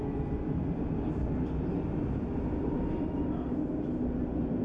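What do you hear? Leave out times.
Tram heard from inside while running: a steady rumble of wheels on the rails, with the whine of the electric traction motors drifting slowly in pitch.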